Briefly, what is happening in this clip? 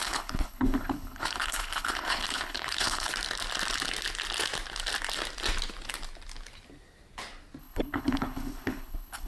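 Thin plastic bag crinkling and rustling as it is handled and opened to take out a set of RC car tyres.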